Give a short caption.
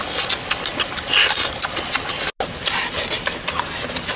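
Close-up eating sounds.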